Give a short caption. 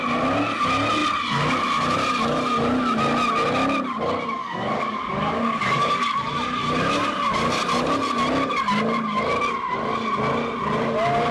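A car spinning donuts, its tires squealing without a break while the engine is held at high revs. The sound is loud throughout.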